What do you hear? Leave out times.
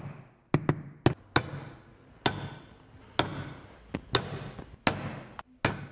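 Mallet striking stitching irons to punch stitching holes through leather.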